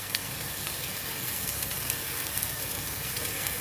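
Stir-fried egg noodles sizzling steadily in a hot wok.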